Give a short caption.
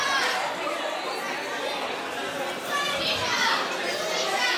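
Audience chatter in a large hall: many overlapping voices, children's among them, talking and calling out at once.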